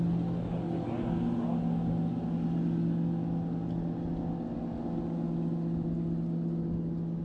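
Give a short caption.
A boat motor hums steadily.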